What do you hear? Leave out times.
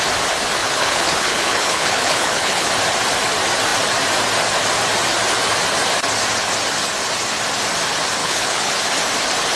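Heavy rain pouring steadily, an even unbroken hiss.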